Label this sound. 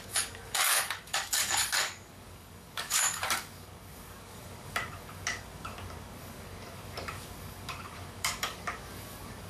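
sockets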